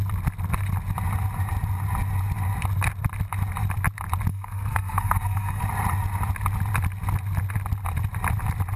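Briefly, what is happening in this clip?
A mountain bike rolling downhill over a dirt and gravel trail: a steady rumble with constant small knocks and rattles, and wind buffeting the microphone.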